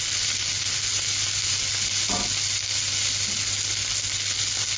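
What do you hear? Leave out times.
Sliced onions sizzling steadily as they fry in hot oil in a wok, stirred with a wooden spatula, with a faint knock or two of the spatula against the pan.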